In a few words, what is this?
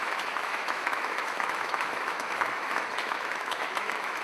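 audience applause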